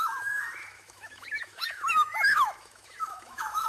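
Male black-naped oriole singing: fluty whistled notes that bend up and down, in three short phrases.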